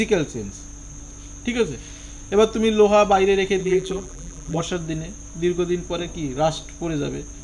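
Crickets chirping steadily in a high, unbroken trill, under a man's voice speaking in short phrases with a long drawn-out hesitation sound in the middle.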